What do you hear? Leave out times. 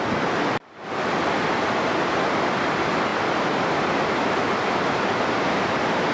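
Steady rushing of a large waterfall, a dense even wash of falling water.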